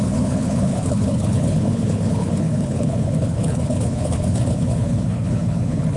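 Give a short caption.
Custom 1957 Chevrolet hot rod's engine running at idle with a steady, deep exhaust rumble as the car creeps along.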